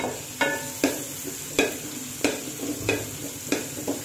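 Chopped green beans sizzling in hot oil in a metal pan, with a steady hiss, while a wooden spatula stirs them. The spatula scrapes and knocks against the pan about seven times, some strokes with a brief metallic ring.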